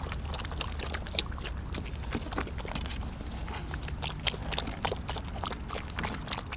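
Puppies' paws scrabbling and splashing at the edge of a shallow plastic wading pool: irregular small clicks and splashes over a steady low rumble.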